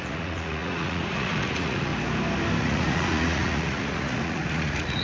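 Steady low background rumble that slowly grows louder, with a short high tone near the end.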